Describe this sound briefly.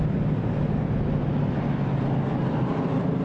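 Stock race cars' engines running at speed as the field laps the track, a loud, steady blend of engine noise.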